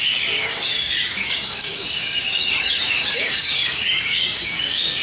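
Orange-headed thrushes singing in a contest line-up, many birds at once: a dense mesh of overlapping whistles and chirps.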